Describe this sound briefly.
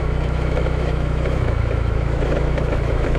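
Small motor scooter being ridden: steady engine and road noise under heavy wind rumble on the microphone.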